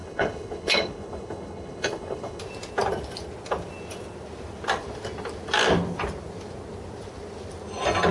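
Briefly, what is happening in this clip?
A few sharp clinks and knocks of a metal casting being handled and clamped in a steel bench vise.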